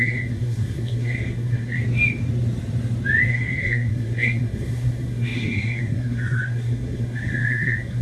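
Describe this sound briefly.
A child whistling an irregular tune of short notes that slide up and down, with a low steady hum underneath and a few soft rustles.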